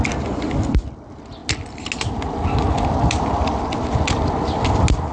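Phone handling noise while the camera is carried about: scattered clicks and knocks over a steady hiss, with two sharp knocks, one about a second in and one near the end.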